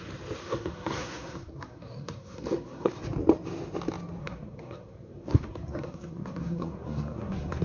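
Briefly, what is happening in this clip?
Calendar paper rustling and crinkling in irregular bursts as hands handle a large sheet and join its glued edges together.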